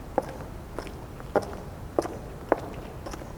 Berlin: Vermessungspunkt Friedel- / Pflügerstraße - Klangvermessung Kreuzkölln ::: 28.02.2012 ::: 02:18
Berlin, Germany